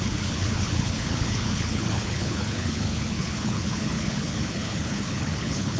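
Steady rushing outdoor background noise with a low rumble underneath. No distinct calls or knocks stand out.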